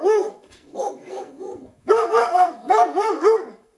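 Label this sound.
dog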